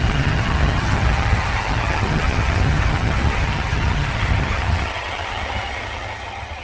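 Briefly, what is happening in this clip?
The closing tail of a hands-up dance track: a wash of white noise over a deep bass rumble after the last hit.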